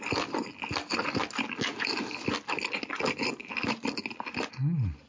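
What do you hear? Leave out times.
Close-miked chewing of a leafy ssam wrap of smoked pork belly and spicy webfoot octopus: a dense run of wet crunches, clicks and mouth smacks.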